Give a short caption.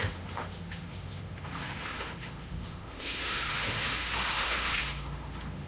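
Water splashing and sloshing in a large aluminium basin as raw pig liver is washed by hand.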